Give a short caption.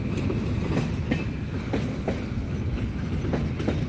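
Freight train's loaded container flatcars rolling past, their wheels clacking over the rail joints in a run of irregular knocks over a steady low rumble.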